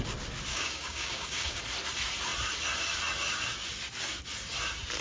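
Plastic paint scraper and sponge scraping and scrubbing a Pit Boss pellet grill's steel flame broiler, in repeated rubbing strokes, loosening carbonized drippings softened by oven cleaner.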